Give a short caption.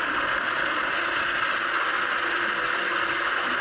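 Action-movie sound played through the Realme Narzo 30 smartphone's small loudspeaker: a steady, dense rush of noise, thin with little bass.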